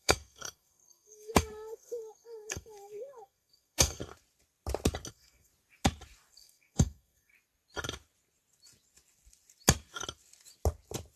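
Sharp blows of a tool chopping into wood, about a dozen at an irregular pace, some coming in quick pairs.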